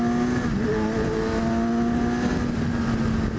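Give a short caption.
Kawasaki Z1000's 1043 cc inline-four engine under way on the road.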